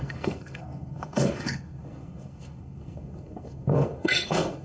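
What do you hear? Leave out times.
Crunchy scraping and cutting of a utility knife trimming carpet tile along a stair nosing, with scattered knocks of hands and tools on the stair.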